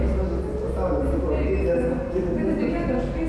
Petrašiūnai, Lithuania, monastery courtyard
in the courtyard of Pazaislis monastery.